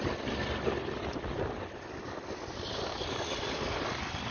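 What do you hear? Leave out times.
A motorcycle running steadily on the road, its engine drone mixed with wind and road noise, with other motorcycles and tricycles in traffic nearby.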